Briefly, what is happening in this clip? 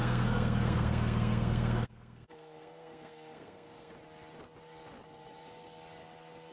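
Garden tractor engine running steadily as the tractor drives.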